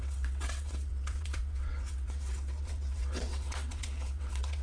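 Plastic and card packaging of a photo-etch set being opened by hand, rustling and crinkling in scattered short crackles and clicks.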